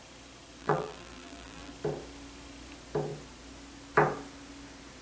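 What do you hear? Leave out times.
Pencil tapping on a wooden desk.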